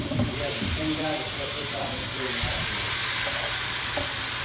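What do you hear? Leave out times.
Chopped bell peppers, mushrooms, onions and bacon sautéing in a hot frying pan.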